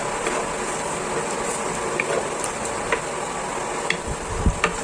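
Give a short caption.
Wooden spatula stirring a thick cream sauce with chunks of chicken in a nonstick frying pan, with scattered light clicks and scrapes against the pan, over a steady simmering hiss.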